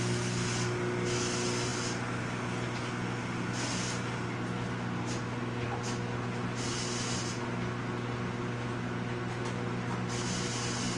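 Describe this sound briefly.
Steady electrical hum of a running appliance motor, with brief rustles now and then as cats paw at clothes.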